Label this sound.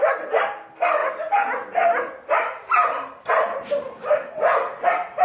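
dog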